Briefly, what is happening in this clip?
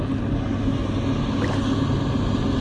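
Motorboat engine in the channel, a steady low drone that slowly grows a little louder.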